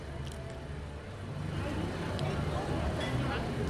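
Background chatter of other people talking over a low, steady rumble, getting somewhat louder about halfway through.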